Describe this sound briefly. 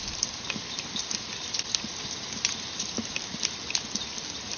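Steady rain falling, with many close drops landing as sharp, irregular ticks over a continuous hiss.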